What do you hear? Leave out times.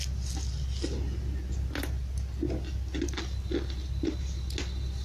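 Crunching bites and chewing of a thin dried disc of slate-pencil paste.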